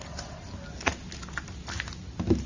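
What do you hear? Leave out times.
Clear slime being kneaded and folded by hand, giving faint, irregular wet clicks and small pops, with a few soft squelching presses now and then.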